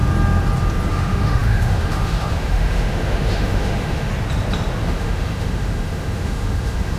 Via Lanzone, Milano MI, Italy - Rain in a milanese garden
Recorded with omni pair of mics from a balcony overlooking a city centre hidden garden